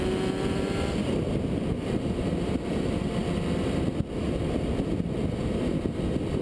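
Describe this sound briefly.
Honda CBR600 inline-four engine under way.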